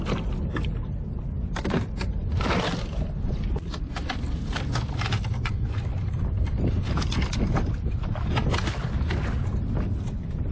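Steady low wind rumble on the microphone and water washing against a plastic fishing kayak's hull, with many scattered clicks and light knocks.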